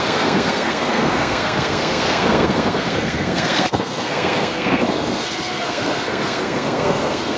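Wind rushing over the microphone of a moving rider, with road and tyre noise underneath, steady and loud. A short knock about three and a half seconds in.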